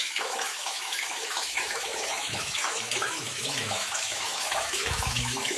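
Water sloshing and splashing irregularly as a person wades through knee-deep floodwater in a flooded mine tunnel, over a steady hiss of water.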